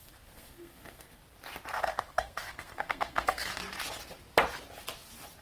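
Paper pages of a large picture book rustling and crinkling as they are turned, with one sharp tap a little past the middle.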